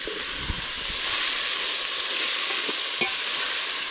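Onion, garlic and tomato masala sizzling as it fries in oil in a cooking pot, being cooked soft before the chicken is added. A steady sizzle with a few light knocks as it is stirred.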